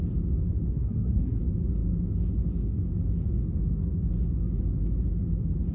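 Loud, steady low rumble inside the cabin of an Airbus A320-214 rolling out on the runway after touchdown, ground spoilers raised: engine and wheel noise of the decelerating airliner.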